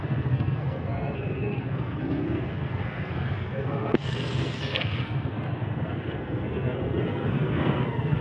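City street ambience: a steady rumble of traffic with voices in the background. About four seconds in comes one sharp click, followed by a brief hissing rush.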